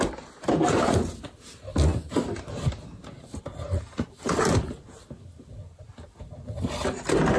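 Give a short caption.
Irregular knocks, clunks and short rattles of hand tools and loose parts being handled while dismantling a Peugeot 106's engine bay, with no steady rhythm.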